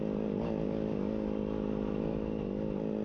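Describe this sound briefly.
Yamaha off-road motorcycle engine running under constantly changing throttle.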